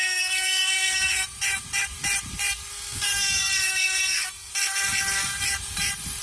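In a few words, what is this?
rotary tool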